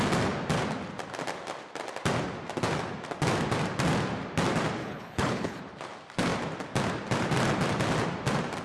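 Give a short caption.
Mascletà firecrackers going off in a dense, nearly continuous barrage of loud bangs, with a few short lulls.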